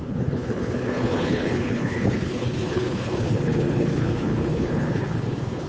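Motorcycle engine running steadily under way, heard from the pillion seat, with road noise.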